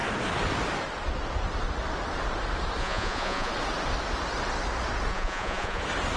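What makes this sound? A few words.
sea waves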